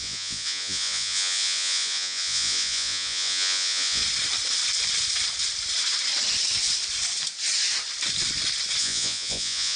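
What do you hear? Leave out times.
Outdoor ambience with a steady high hiss, and scattered low thumps and rustles as African elephants move past close by.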